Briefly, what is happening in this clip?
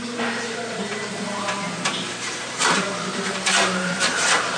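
Carpentry handling noise: a few sharp knocks and clatters of wood and tools being moved, about five louder ones spread through, with quieter rustling between.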